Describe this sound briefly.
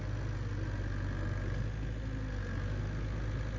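Bulldozer diesel engine running steadily with a low rumble. The sound jumps abruptly in level and tone several times.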